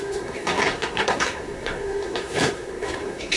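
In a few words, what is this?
paper bag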